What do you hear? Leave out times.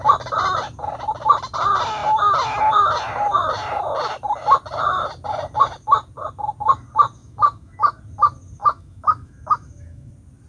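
White-breasted waterhen calling.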